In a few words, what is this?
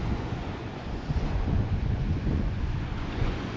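ocean waves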